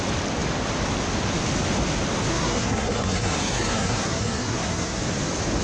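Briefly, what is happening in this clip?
Rushing whitewater of a river rapid, a steady loud noise of moving water heard close up on an action camera's microphone.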